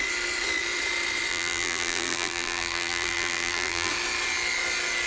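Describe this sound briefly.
Kobalt 80V brushless cordless hedge trimmer with dual-action blades, running in bursts as it cuts through bushes.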